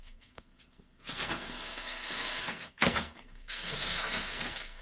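Plastic packaging rustling and crinkling as it is handled, starting about a second in after a few faint clicks, with two short breaks in the middle.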